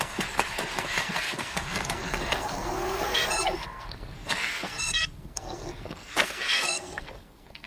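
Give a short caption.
Humanoid robot's servos and actuators whirring and clanking as it moves and aims, with short clicks and a pitch-gliding whine.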